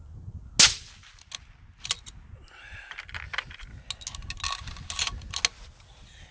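A single rifle shot from a 6mm ARC bolt-action rifle about half a second in. It is followed by sharp metallic clicks and rattles as the rifle is handled and worked for the next round.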